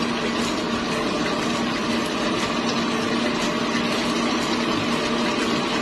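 Steady mechanical hum from a kitchen appliance motor, with sweet-and-sour sauce simmering in the pan and faint small ticks over it.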